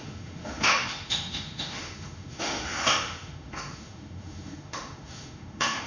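Plates being slid and set down by hand on a tiled floor, a series of short scraping clatters, loudest about half a second in and again around two and a half seconds in.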